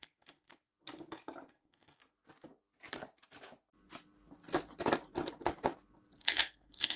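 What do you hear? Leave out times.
An electric power tool's motor running at one steady pitch.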